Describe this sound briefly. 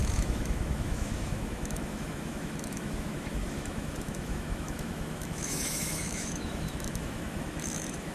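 Spinning reel being worked against a bent rod on a hooked fish: mechanical ratchet-like clicking from the reel.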